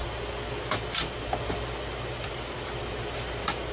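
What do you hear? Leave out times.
Scattered light clicks and knocks of plastic and metal server parts being handled as a motherboard is worked into place in a rack-server chassis. About nine in all.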